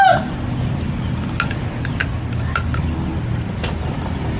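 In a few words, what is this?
rooster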